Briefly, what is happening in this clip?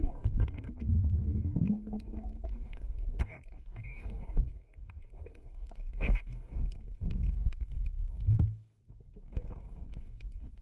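Water sounds heard by a camera held underwater: low churning and gurgling as it moves through the water, with scattered sharp knocks and clicks.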